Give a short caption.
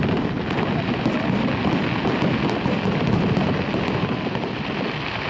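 Fireworks display: aerial shells bursting in a dense, continuous barrage, the booms and crackle running together into one roar. A couple of sharper single bangs stand out along the way.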